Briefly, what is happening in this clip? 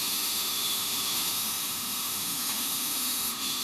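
Band sawmill running without cutting: a steady hiss.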